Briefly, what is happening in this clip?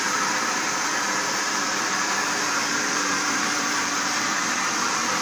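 Stainless-steel grain and bean washing machine running with a steady, unchanging whir, and water pouring from its outlet spout into the mesh tray.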